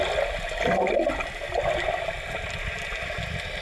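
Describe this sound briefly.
Underwater sound picked up through a submerged camera housing.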